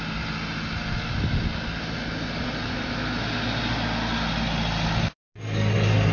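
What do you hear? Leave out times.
John Deere 5100R tractor engine running steadily while pulling a Kuhn GA 8830 twin-rotor hay rake through cut grass.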